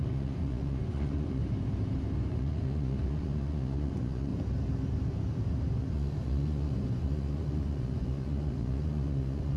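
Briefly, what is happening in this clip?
Bombardier CRJ-700's rear-mounted GE CF34 turbofans heard from inside the cabin, running steadily at low power: a constant low rumble with two steady hum tones over it and no rise toward takeoff thrust.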